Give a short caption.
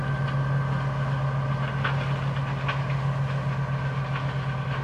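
Steady low hum with overtones, like a motor or engine running.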